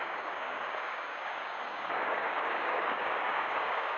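Sea waves washing and foaming over shoreline rocks: a steady rushing hiss that grows a little louder about two seconds in.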